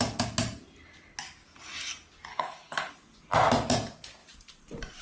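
Wire whisk beating a thick chocolate cream in a metal saucepan, clicking and scraping against the pan. The clicks come in quick runs: one at the start, one in the middle and a few more near the end.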